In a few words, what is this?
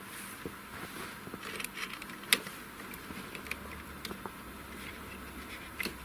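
cable handling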